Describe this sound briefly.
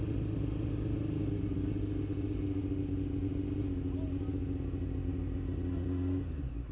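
Motorcycle engine heard from the bike itself.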